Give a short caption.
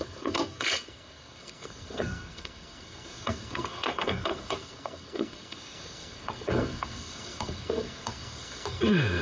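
Steel socket and breaker bar being fitted onto a pickup truck's lug nuts, making a series of irregular sharp metallic clicks and clinks as the socket knocks against the nuts and the aluminium wheel.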